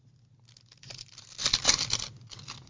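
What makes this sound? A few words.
card pack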